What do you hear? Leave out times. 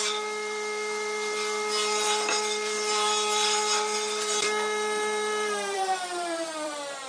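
Woodworking tool sounds.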